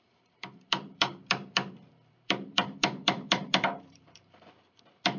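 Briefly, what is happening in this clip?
Light taps and knocks on wood.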